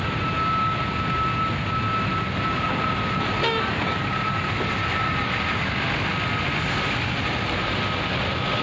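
Hino RK260 coach's diesel engine running as the bus pulls away, a steady low rumble. A thin, steady high-pitched tone runs over it most of the time.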